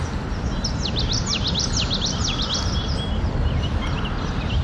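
A songbird singing a quick run of high, falling notes about a second in, followed by scattered fainter chirps, over steady low background noise.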